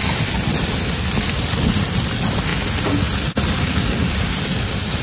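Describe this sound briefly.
Sauce-glazed pork spare ribs and chicken drumsticks sizzling on a gas grill over open flame.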